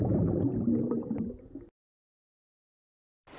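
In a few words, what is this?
ocean waves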